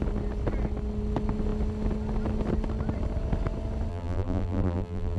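Lotus Elise 111R's Toyota four-cylinder engine through a Larini Stage 2 exhaust, running at steady high revs under load, its pitch sagging slightly near the end. Heavy wind buffeting on the microphone of an unencased action camera in the open car covers it, with frequent sharp clicks.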